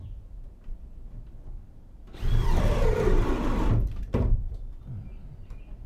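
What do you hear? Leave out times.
Cordless drill boring holes through a wooden cabin-top beam to pass wires.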